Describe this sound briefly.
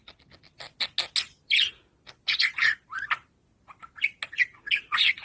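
Budgerigar chirping and chattering.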